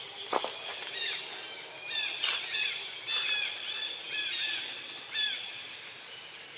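Birds chirping: a run of short, repeated, downward-curving chirps for several seconds, starting about a second in and fading before the end, over a steady outdoor background hiss. A single soft knock comes just after the start.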